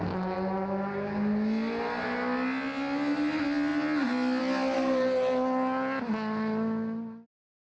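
A Peugeot 106 S16 hillclimb car's 1.6-litre four-cylinder engine at full throttle, revving high and slowly climbing in pitch, with two brief dips in pitch about four and six seconds in. The engine sound cuts off abruptly near the end.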